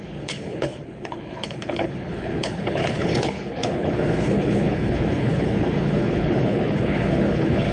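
A few sharp taps and knocks of things handled on a tabletop in the first few seconds, then a steady background noise that swells about four seconds in and holds.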